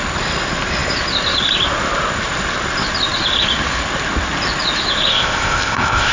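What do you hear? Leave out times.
Outdoor ambience.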